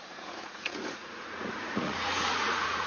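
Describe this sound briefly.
Convertible car driving with the top down.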